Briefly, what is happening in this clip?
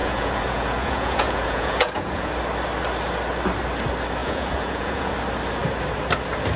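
John Deere 9660 STS combine's diesel engine running steadily at idle, a low rumble under a steady roar, with a few sharp knocks from boots on the metal ladder steps.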